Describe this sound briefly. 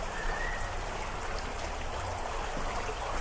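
Water running steadily in a small stone irrigation channel beside a cobbled street, an even rushing trickle.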